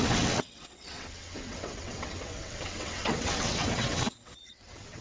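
Automatic assembly and ultrasonic welding machine for magnetic cube toys running, with a steady hissing mechanical noise that drops away sharply twice, briefly.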